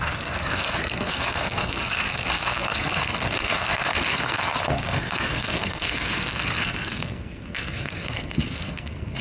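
Plastic shipping mailer and clear plastic bag crinkling as they are pulled open and handled. The crackling is dense for about seven seconds, then thins to a few scattered rustles and clicks.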